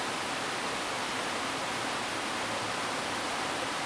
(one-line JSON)
{"title": "得子口溪, Jiaoxi Township, Yilan County - Waterfalls and stream", "date": "2016-12-07 11:27:00", "description": "Waterfalls and stream\nZoom H2n MS+ XY", "latitude": "24.83", "longitude": "121.75", "altitude": "145", "timezone": "GMT+1"}